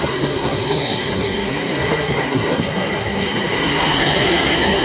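Electric multiple-unit passenger train moving along the platform, its wheels rumbling steadily on the rails. A high steady whine grows louder about four seconds in.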